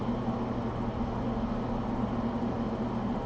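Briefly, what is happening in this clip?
Steady low hum and hiss of room background noise.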